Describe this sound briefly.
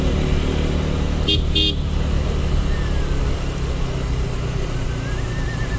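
Single-cylinder motorcycle engine running at steady cruising speed, with road noise.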